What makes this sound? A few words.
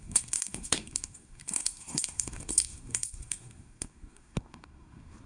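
plastic wrapper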